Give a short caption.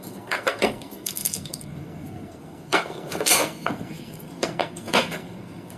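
Workshop handling noises: wooden frame pieces and metal corner clamps knocked, scraped and set down on the bench.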